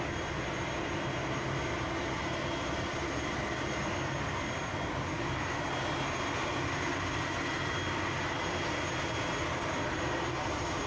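Aircraft engine running steadily, with a faint high whine over it.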